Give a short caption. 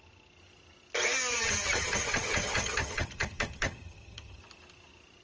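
Handheld stick blender running in a bowl of raw soap batter, blending it at light trace.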